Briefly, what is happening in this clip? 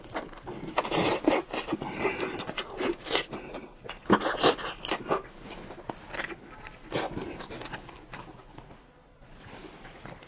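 Crunching and tearing of crisp lettuce leaves, with chewing, in bursts with quieter stretches between.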